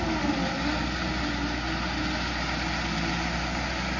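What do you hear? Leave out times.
Engine of a big-tyred amphibious off-road vehicle running steadily.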